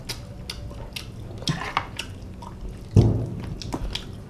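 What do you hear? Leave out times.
Close eating sounds: chewing and lip smacks, with a string of short wet clicks, as two people eat chicken and rice with their fingers.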